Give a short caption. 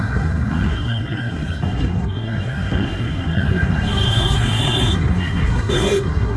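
Busy street traffic: a steady low rumble of engines and road noise, with repeated short vehicle horn toots.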